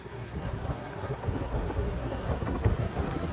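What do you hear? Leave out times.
Motorboat underway.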